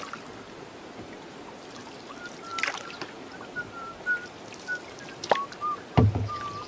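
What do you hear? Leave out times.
Canoe being paddled: scattered paddle splashes and drips.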